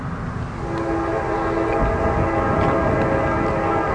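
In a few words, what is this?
train horn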